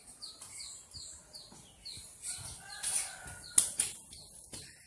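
A small bird chirping nearby, a quick series of short high notes that fall in pitch, about three a second, then more scattered. About two-thirds through, a metal spoon taps sharply against the mixing bowl, with a lighter tap a second later.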